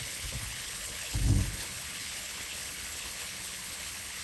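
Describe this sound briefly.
Ground pork frying with garlic in a nonstick pan, sizzling steadily.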